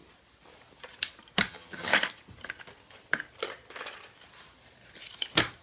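Hard corn taco shells being handled and cracked: a series of short, crisp cracks and crinkly rustles at uneven intervals.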